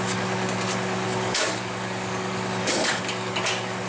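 Rear-loading garbage truck's engine and compactor drive running with a steady low hum, with two sharp clanks about one and a half seconds in and again about three seconds in, and a lighter knock soon after.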